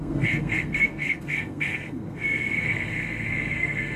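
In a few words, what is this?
whistle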